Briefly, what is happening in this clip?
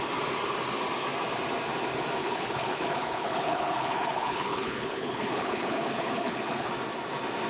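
Steady rush of air over a glider's canopy and through its open cockpit vent in flight, with a faint steady whistle in it.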